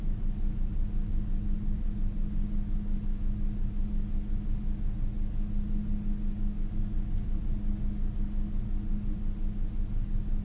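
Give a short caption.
Car engine idling, heard from inside the cabin while the car is stopped: a steady, slightly pulsing hum.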